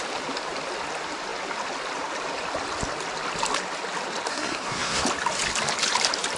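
Small stream running over a shallow gravel riffle, a steady rush of water, with a few faint light ticks in the second half.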